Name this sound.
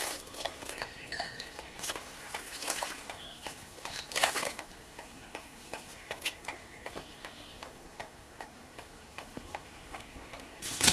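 water tap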